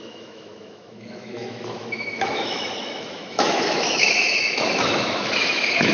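Badminton rally: sharp racket hits on the shuttlecock and sports shoes squeaking on the court floor, echoing in a large hall. It starts about one and a half seconds in, and the loudest hit comes about three and a half seconds in.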